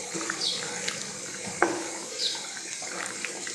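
Rice and water bubbling and sloshing in a pan as a spatula stirs it, with a single knock about one and a half seconds in.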